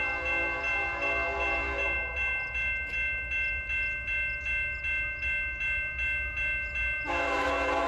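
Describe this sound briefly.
Grade-crossing warning bell ringing with an even beat while an approaching freight locomotive sounds two long blasts on its multi-note air horn for the crossing.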